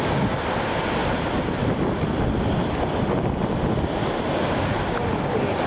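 Wind blowing across the microphone over waves breaking on a sandy beach: a loud, steady rush of noise.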